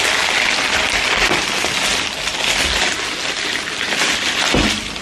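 Tissue paper rustling and crinkling as it is handled, with two sharp knocks, one about a second in and a louder one near the end.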